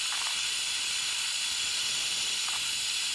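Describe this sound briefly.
Steady, faint hiss of a propane gas forge burner, with a few light clicks here and there.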